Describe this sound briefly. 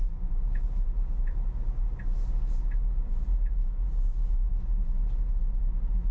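Steady low road and tyre rumble inside a moving car's cabin on snow-covered roads.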